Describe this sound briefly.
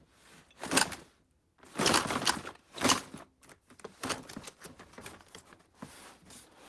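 Boxes and a plastic storage drawer being handled: a run of irregular knocks and thuds.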